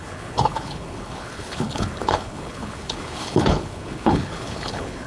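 Hands kneading a moist rice-flour, jaggery and banana dough in a wide steel plate: a few scattered short squishes and pats, the loudest near the middle.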